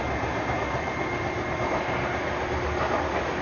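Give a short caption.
Sotetsu 7000 series electric train running on the line, heard from inside the car.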